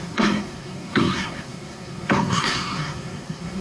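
A metal spoon stirring thick rice-flour batter in a bowl, clicking faintly against the bowl's side three times, roughly once a second.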